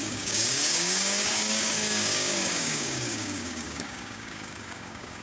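A car engine revs up and then eases back down over about three seconds, with a hiss over it, then fades away.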